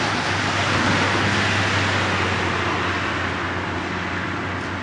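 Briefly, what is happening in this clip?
A motor vehicle passing on the road.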